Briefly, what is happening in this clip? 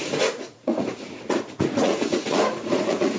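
Cardboard box and styrofoam packing rustling, scraping and knocking as hands work inside an open box, irregularly.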